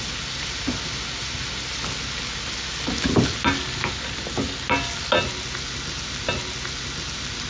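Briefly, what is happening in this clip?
Chicken breast, onion and mushrooms sizzling in a frying pan while a wooden spoon stirs them.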